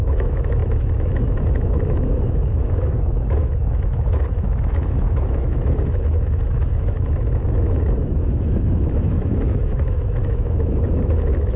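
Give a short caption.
Wind buffeting the microphone of a mountain bike's low-mounted action camera, over tyres rumbling on a dirt trail at speed, with frequent rattles and knocks from the bike as it hits bumps.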